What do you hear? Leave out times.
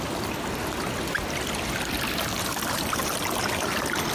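Creek water rushing and trickling over a gold-prospecting sluice box, with scattered small ticks.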